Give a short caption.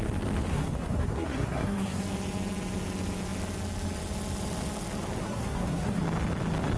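DJI Phantom 2 quadcopter's motors and propellers buzzing steadily, mixed with wind rushing over the camera's microphone.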